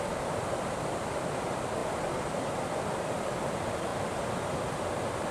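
Steady rushing of flowing river water, an even noise that holds at one level.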